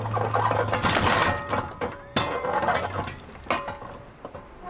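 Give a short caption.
Electric anchor windlass hauling in the anchor chain to get underway.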